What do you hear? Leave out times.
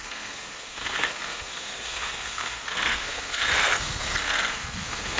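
Wind buffeting the microphone during a fast downhill run on snow, mixed with the hiss of sliding over the snow.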